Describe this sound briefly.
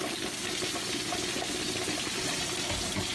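A silicone spatula stirring thick, creamy grits in a saucepan, against a steady sizzle of cooking on the stove.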